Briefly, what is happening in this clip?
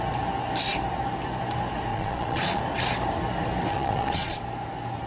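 Aerosol carburetor cleaner sprayed in six short hissing bursts into the passages of a chainsaw carburetor part, flushing out the gummed-up dirt.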